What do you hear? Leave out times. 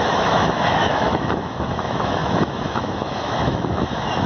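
LHB passenger coaches of an express train passing close by at speed: a steady rushing noise of wheels on rail and moving air.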